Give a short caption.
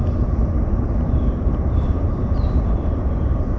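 Steady low outdoor rumble, even in level, with a few faint short high chirps.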